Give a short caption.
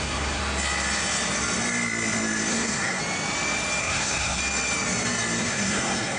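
Electric power saw cutting oak, its pitch dipping and recovering as the blade takes load.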